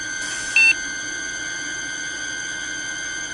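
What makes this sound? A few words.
CNC controller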